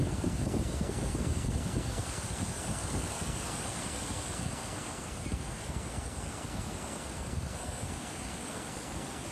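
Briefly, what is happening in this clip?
Ocean surf washing up and back over a sandy beach, a steady rushing hiss.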